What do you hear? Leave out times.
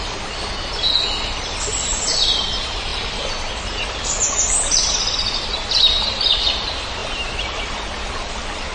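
Birds chirping: many short, high calls coming in scattered clusters over a steady hiss of outdoor background noise.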